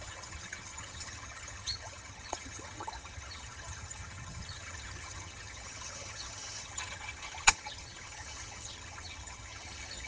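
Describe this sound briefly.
Shallow stream water trickling steadily over rocks, with a few low rumbles and a sharp click.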